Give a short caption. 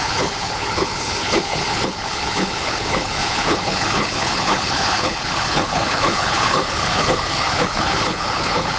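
GWR 4575-class small prairie tank locomotive No. 5541 moving slowly, with steam hissing steadily.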